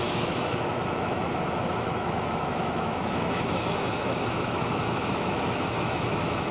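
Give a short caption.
An engine running steadily, a constant mechanical drone.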